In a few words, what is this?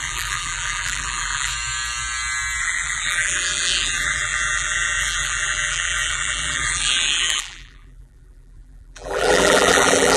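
hair trimmer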